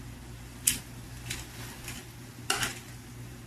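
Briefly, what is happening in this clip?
Stainless steel tongs clicking and tapping against a nonstick frying pan and a plate as shrimp are picked up: irregular sharp clicks.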